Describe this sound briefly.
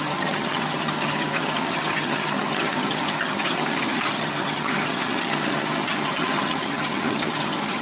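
Battered whole banana fish deep-frying in a fryer of hot oil: a steady sizzle with many small crackling pops. A few sharper clicks stand out.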